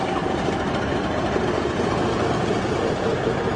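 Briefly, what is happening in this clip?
Diesel locomotive engine running steadily.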